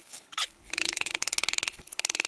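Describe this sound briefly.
A hammer tapping a sheet-lead roof down over the rim of a log, in quick runs of sharp taps broken by short pauses.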